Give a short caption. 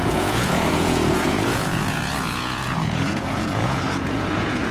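Several motocross dirt bikes racing past, their engines revving up and falling back again and again as the riders work the throttle, often overlapping. Loud throughout.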